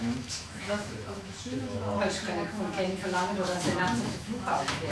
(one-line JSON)
{"title": "niederheimbach: burg sooneck, restaurant - the city, the country & me: pub of sooneck castle", "date": "2010-10-17 15:47:00", "description": "guests talking with the manager of the pub about train connections\nthe city, the country & me: october 17, 2010", "latitude": "50.02", "longitude": "7.83", "altitude": "203", "timezone": "Europe/Berlin"}